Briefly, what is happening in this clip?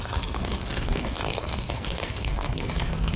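Steady rain: a dense, even patter of many small drops on wet ground.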